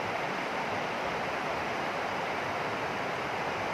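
River water rushing steadily, an even noise with no break or change.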